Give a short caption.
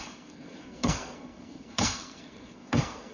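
Small axe chopping into a forked wooden branch.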